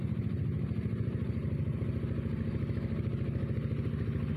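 Maxi-scooter engine idling steadily, an even, unchanging chug.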